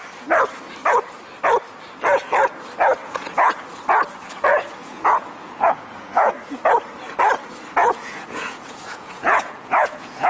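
Dog barking over and over in play, a steady run of short barks about two a second, with a brief pause near the end.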